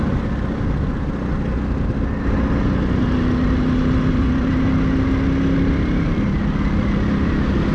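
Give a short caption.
Motorcycle engine running steadily while riding, with wind rushing over the microphone.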